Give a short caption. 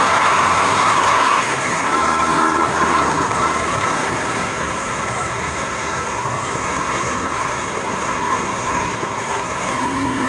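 Motorcycle engine running at road speed on the move, with wind and road noise.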